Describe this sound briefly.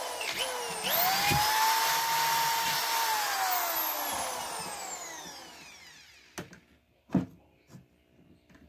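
A drill spinning a wire cup brush against a steel axe head.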